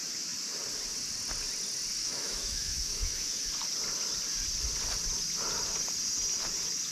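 Chorus of summer cicadas buzzing in a steady, high, unbroken drone.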